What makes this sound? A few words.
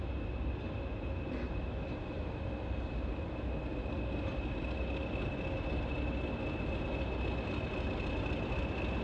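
diesel train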